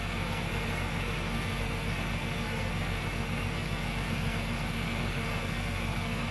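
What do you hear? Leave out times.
Kubota DC105X combine harvester's diesel engine running steadily while its unloading auger works, with several steady tones and no change throughout.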